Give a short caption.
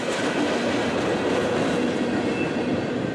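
Freight train cars rolling past close by: a steady rumble of steel wheels on rail, with runs of clickety-clack as wheelsets cross the rail joints, from a mixed train of covered hoppers, tank cars and intermodal well cars.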